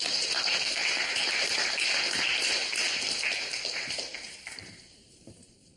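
Scattered applause from a small audience, many quick claps that die away about four and a half seconds in.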